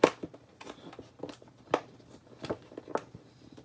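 A string of irregular sharp clicks and taps, about two a second, the first the loudest: plastic and packaging being handled while a doll is unboxed.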